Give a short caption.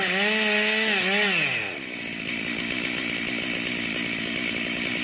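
Two-stroke gas chainsaw cutting into the base of a tree trunk at full throttle, its pitch wavering and dipping as the chain bites the wood.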